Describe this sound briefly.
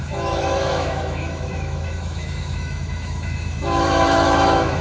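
Nathan K5HL five-chime air horn on an approaching FEC ES44C4 locomotive, sounding a series of blasts that end in the grade-crossing pattern of long, long, short, long. It gets louder as the train nears, and the last long blast is the loudest. A steady low rumble of the locomotive runs underneath.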